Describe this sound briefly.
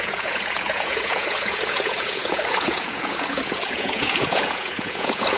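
River water flowing and sloshing around a person wading through it, with a few sharper splashes from steps.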